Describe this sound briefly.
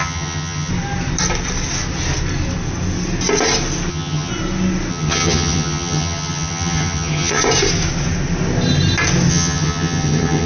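A spoon scraping and knocking against a large metal pot as a pot of biryani rice is stirred and mixed.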